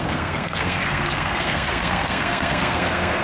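Fireworks going off: a few sharp pops and crackles, the clearest about a third of a second and about half a second in, over a steady noisy rumble.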